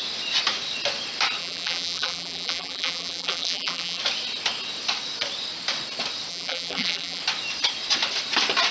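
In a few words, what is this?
juggling props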